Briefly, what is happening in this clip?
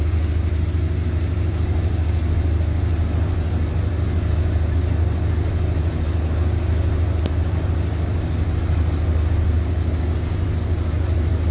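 Fast passenger ferry's engines running with a steady, deep drone as the vessel manoeuvres away from the pier.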